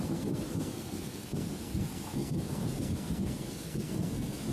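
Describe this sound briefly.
Steady rain with two long rolls of thunder.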